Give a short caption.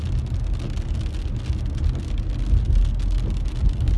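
Hailstones drumming on the roof and windshield of a moving car, heard from inside the cabin as dense fast ticking over the low rumble of the car on the road.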